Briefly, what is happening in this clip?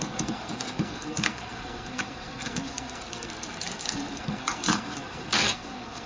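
Metal pry tool clicking and scraping between a phone's frame and its heat-softened display module as the glued screen is levered off. There are scattered sharp clicks.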